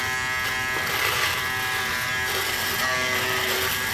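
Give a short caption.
Remington Wetech PF7580 foil shaver running with a steady motor buzz while shaving stubble on the face, a scratchy rasp over the buzz.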